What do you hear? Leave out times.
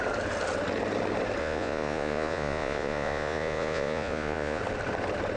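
Honda Africa Twin CRF1000's 998 cc parallel-twin engine running steadily at low trail speed on a dirt track, its pitch drifting slowly, with a few brief clicks.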